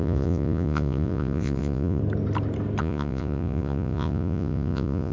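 Steady low engine hum in the background, with light scattered clicks and taps from a baitcasting rod and reel being handled.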